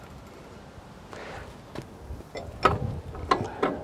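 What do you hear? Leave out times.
Metal clicks and clinks from a hand tool turning the spring-adjustment bolt on a kamado grill's lid hinge. A few scattered clicks come first.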